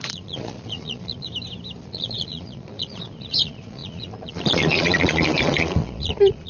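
Young chickens peeping over and over, short high calls overlapping from several birds. About five seconds in, a second or so of scuffling and rustling comes as a watermelon slice is set down among them, followed by one sharper, louder call.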